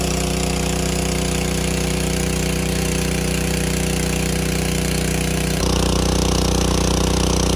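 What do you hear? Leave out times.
Engine of a large water pump running steadily at constant speed, pumping water out of the pool. Its tone shifts abruptly a few times.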